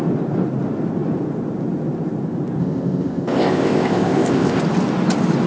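Steady cabin noise of an Airbus A330-200 in cruise, an even low rumble of engines and airflow. About three and a half seconds in it changes abruptly to a slightly louder, brighter hiss with a few faint clicks.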